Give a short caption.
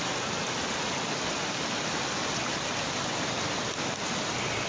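Floodwater of a fast river rushing steadily through and over a large bamboo fish trap, an even, unbroken water noise.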